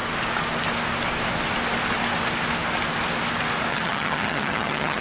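A steady rushing roar with a constant low hum beneath it, like an engine running at a fixed speed.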